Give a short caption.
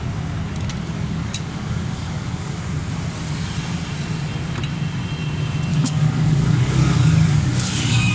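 Light metallic clicks and clinks of a ring spanner and screwdriver on the rocker-arm tappet adjusters of a Suzuki Cultus EFI cylinder head, as valve clearances that are too tight to take the feeler gauge are set.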